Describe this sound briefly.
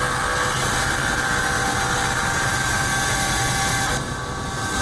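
Solid carbide end mill milling 4140 steel on a CNC machining center: a steady cutting whine with a few held tones over a low rumble.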